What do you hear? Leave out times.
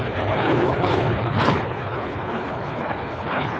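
Lockheed Martin F-22 Raptor's twin Pratt & Whitney F119 turbofan engines, in afterburner during a high-g airshow manoeuvre, making a loud, steady jet roar.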